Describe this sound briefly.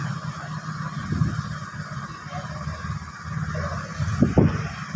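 Steady hum of road traffic.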